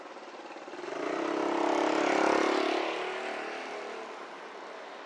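A motor vehicle passing close by: its engine grows louder to a peak about two and a half seconds in, then fades away.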